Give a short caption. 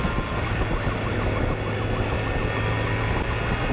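Police motorcycle at speed: a two-tone siren alternates between a high and a low note over the running engine, whose revs rise and fall, with wind noise.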